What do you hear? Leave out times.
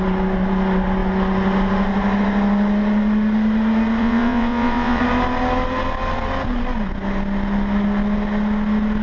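Saloon race car's engine heard from inside the cabin under racing load, its pitch rising and falling with the throttle.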